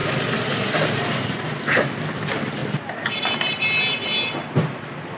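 Street traffic with a vehicle engine running close by, a few short metal scrapes from a hand file working a key blank in a vise, and a knock near the end.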